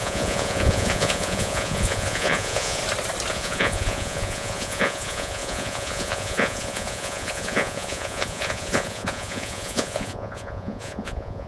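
A slow, even series of sharp knocks or taps, about one every second and a quarter, over a low steady background noise.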